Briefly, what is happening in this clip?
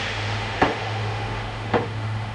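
Hand tools working on a truck engine: sharp metal clicks and clinks.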